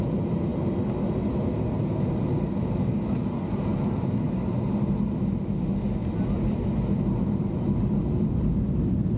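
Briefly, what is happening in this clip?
Boeing 737 jet engines and the wheels' runway rumble, heard from inside the cabin over the wing as the airliner rolls for takeoff.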